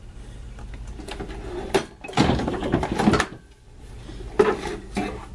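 Hard objects being handled: scattered clicks and knocks, with a rattling clatter lasting about a second midway and another sharp knock near the end.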